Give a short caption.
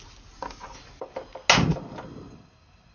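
Chef's knife slicing through an onion on a wooden cutting board: a series of short, crunchy cuts.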